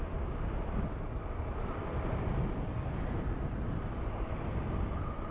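Motorcycle riding at a steady speed: wind rumbling over a helmet-mounted mic, with the engine's steady hum underneath.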